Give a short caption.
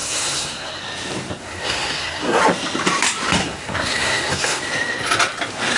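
Wooden wardrobe doors being opened and handled: an irregular series of clicks and knocks.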